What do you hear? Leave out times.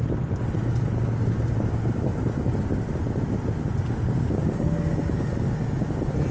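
Ford 6.0 Power Stroke turbodiesel V8 running steadily, heard from inside the cab, with the fan clutch noise the owner is showing.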